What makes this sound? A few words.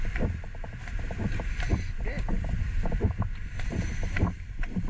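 boat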